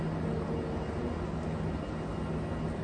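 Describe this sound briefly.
Demolition excavator with crusher jaws breaking up concrete walls.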